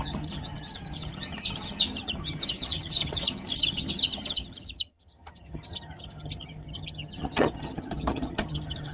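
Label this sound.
chicks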